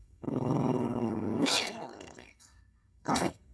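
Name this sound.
dog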